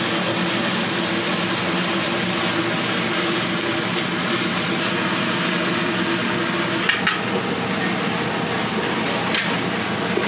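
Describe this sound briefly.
Food sizzling on the heat in a restaurant kitchen, over a steady hum, with occasional short clinks.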